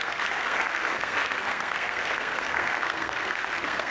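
Audience applauding steadily in a lecture hall after a talk ends.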